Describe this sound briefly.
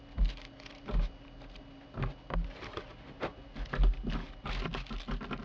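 Small plastic zip-lock bags of accessories crinkling in the hands and being set down on a wooden table with light knocks.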